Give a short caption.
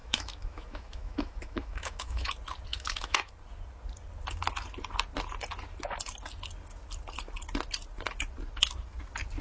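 A person biting and chewing food close to the microphone, with many short, sharp wet mouth clicks, over a steady low hum.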